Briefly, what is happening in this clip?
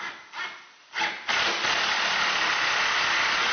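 Cordless impact driver driving a screw into a threaded insert in a plastic base.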